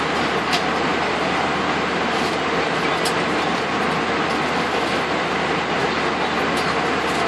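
Airbus A320 cabin noise in flight: the jet engine and the rushing airflow running steadily, with a faint hum and no change in loudness.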